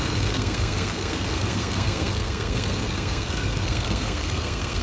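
Heavy rain pelting a moving car, heard from inside the cabin: a loud, steady rushing hiss over the low rumble of the engine and tyres on the wet road.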